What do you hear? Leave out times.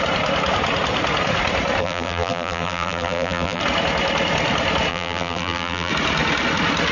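Kubota tractor's diesel engine running steadily, pulling a plough.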